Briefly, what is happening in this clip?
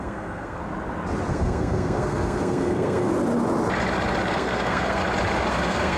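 Outdoor background noise that changes abruptly at cuts between shots.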